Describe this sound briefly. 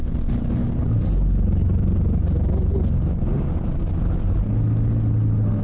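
Engine and road noise of a moving vehicle, heard from inside it.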